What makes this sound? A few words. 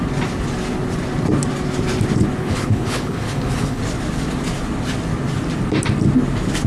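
computer mouse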